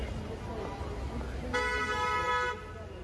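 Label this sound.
car horn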